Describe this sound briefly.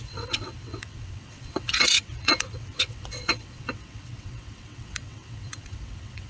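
A hobby knife cutting strips of double-sided foam mounting tape along a ruler, amid light clicks and taps of handling.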